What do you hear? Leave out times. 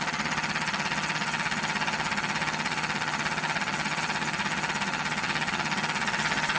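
CR318 common rail injector test bench running a Bosch diesel injector test: the injector clicks rapidly and evenly as it is pulsed, over the hum of the bench's drive and pump.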